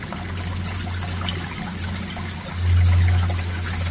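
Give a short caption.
Small rocky creek flowing steadily over stones.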